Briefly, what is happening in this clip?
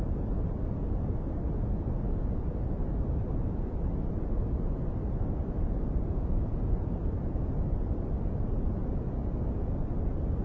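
Steady brown noise: a deep, even rush of noise with most of its weight in the bass and little in the treble, unchanging throughout.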